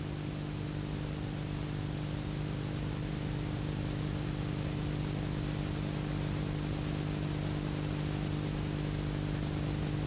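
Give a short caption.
Steady hiss with a low electrical hum underneath, no other sound, slowly growing louder: the noise floor of an old film soundtrack transfer.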